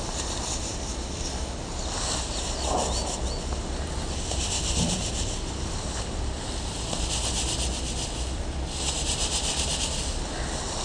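Open grassland ambience: a steady low wind rumble on the microphone, with two stretches of fast, high rasping in the grass.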